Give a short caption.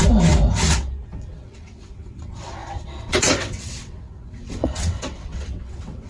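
Scraping and rubbing of cab roof headliner panels as they are pulled and worked loose, in three rough bouts with quieter stretches between.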